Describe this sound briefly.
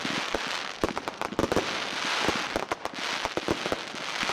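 Fireworks going off in rapid succession: shots launching from the ground and bursting overhead in a dense, continuous crackle of bangs with no pauses.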